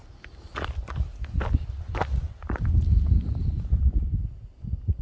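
Footsteps on stony, gravelly ground: several sharp scuffs in the first three seconds, over a low rumble.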